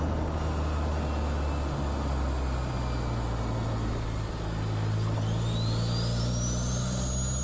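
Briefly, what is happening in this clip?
Turbocharged car engine accelerating hard through the gears, its revs climbing and dropping back at each shift.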